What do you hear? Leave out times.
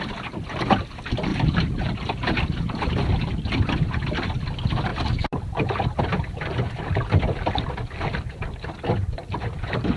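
Water splashing and rushing against the wooden hull of a Caledonia Yawl under sail, with wind buffeting the microphone.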